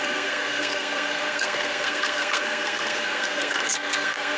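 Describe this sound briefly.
A steady mechanical whine made of several unchanging tones, with scattered light clicks and rattles on top.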